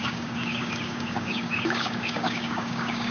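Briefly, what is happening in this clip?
Ducks quacking and calling faintly on and off, many short calls scattered throughout, over a steady low hum.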